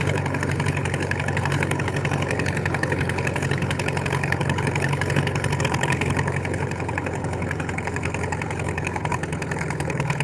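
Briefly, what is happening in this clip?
1942 Caterpillar D2 crawler's four-cylinder diesel engine running steadily just after being started.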